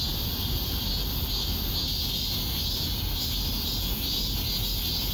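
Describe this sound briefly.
A steady chorus of night insects, a dense high chirring that swells and eases a few times, over a low rumble.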